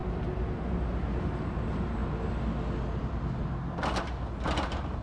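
Wind rumbling on the microphone, with two short bursts of hissing spray about four seconds in as a pressure-washer jet hits the rear of the trailer.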